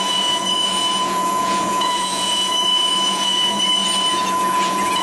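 Thermwood CNC router spindle cutting a square wooden post held in a rotary axis: a steady high whine over the even noise of the cut.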